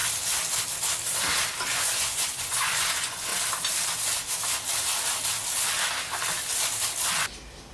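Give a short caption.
Plastic-gloved hands tossing and squeezing fresh young cabbage leaves with chili seasoning in a stainless steel bowl: crisp rustling and crunching of the leaves.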